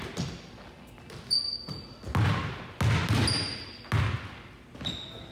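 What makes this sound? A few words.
basketball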